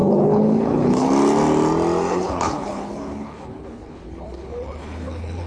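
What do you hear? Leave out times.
Fire engine's diesel running steadily.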